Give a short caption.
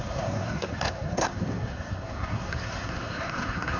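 Skateboard wheels rolling over concrete, with a few sharp clacks of the board striking the ground.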